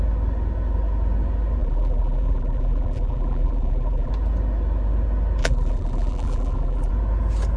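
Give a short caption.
Steady low rumble of the Proton X70's 1.8-litre turbocharged four-cylinder petrol engine idling, heard inside the cabin.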